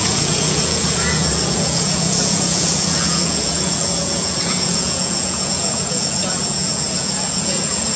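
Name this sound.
engine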